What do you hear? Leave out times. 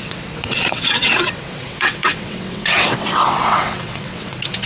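A steel trowel scraping wet cement mortar and stones being set against stone: irregular clusters of short gritty scrapes and clacks with pauses between them.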